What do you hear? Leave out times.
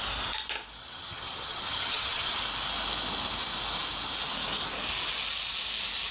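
Small oxy-fuel torch flame hissing steadily as it heats steel rivets.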